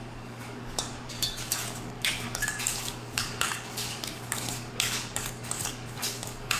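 A metal spoon clinking and scraping against a stainless steel mixing bowl as shrimp are stirred in seasoning, in a quick irregular run of clinks starting about a second in, over a steady low hum.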